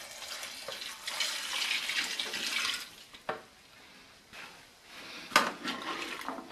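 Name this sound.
pouring water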